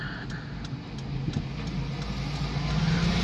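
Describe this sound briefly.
Inside a car's cabin while driving slowly in traffic: a steady engine and road hum.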